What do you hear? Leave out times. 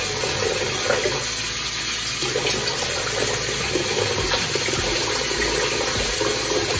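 Bathroom sink tap running as shaving soap is rinsed off the face.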